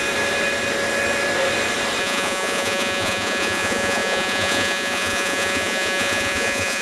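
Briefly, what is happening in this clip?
Corded electric leaf blower running steadily, blowing rainwater off wet asphalt: a constant rush of air with a steady motor whine of several fixed pitches over it.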